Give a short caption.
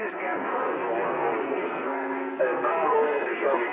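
CB radio receiver on channel 28 with thin, narrow-band sound.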